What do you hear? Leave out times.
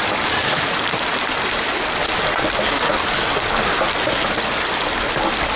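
Steady hiss of a shallow stream running over rocks.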